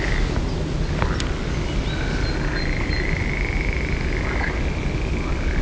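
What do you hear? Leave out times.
Frogs calling in long trills, several in a row, some overlapping one another.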